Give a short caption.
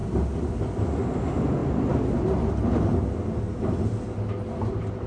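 Running sound of a Keikyu 600 series electric train with Mitsubishi GTO-VVVF traction equipment.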